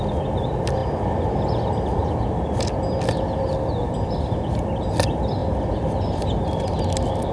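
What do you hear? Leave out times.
A house finch on a seed-tray feeder, pecking and handling sunflower seeds.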